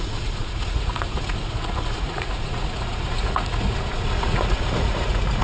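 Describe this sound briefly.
Low rumble of a vehicle driving slowly over a rough dirt road, with scattered knocks and rattles.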